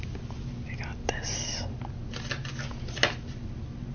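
Soft whispering about a second in, with faint paper handling and a couple of light taps close to the microphone.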